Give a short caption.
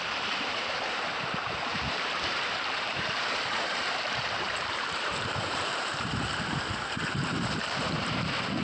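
Swollen, flooded creek rushing fast past its bank in a steady wash of water noise. Low gusts of wind buffet the microphone now and then.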